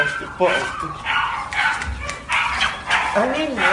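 A large American Bully dog vocalizing excitedly while jumping up to greet a woman, with her voice mixed in; a wavering pitched call starts near the end.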